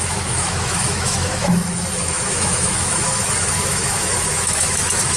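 Excavator engine running steadily at low revs, with a single short knock about one and a half seconds in.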